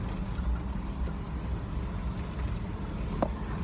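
Large truck's engine running steadily as it drives, heard from inside the cab, a low rumble with road noise. A single short knock sounds about three and a half seconds in.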